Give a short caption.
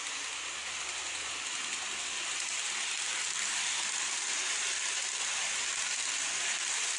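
N gauge models of E351 and E233 series trains running on elevated model track.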